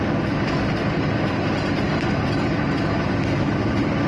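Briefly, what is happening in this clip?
Steady drone of ship's machinery and ventilation heard in an engine control room, a constant hum with even noise that does not change, with a few faint clicks.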